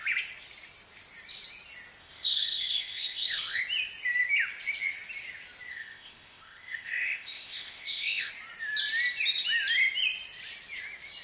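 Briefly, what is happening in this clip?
Outdoor birds chirping and singing, many short, high twittering calls overlapping, coming in bouts with brief lulls between them.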